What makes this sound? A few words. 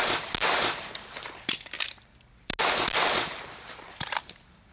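pistol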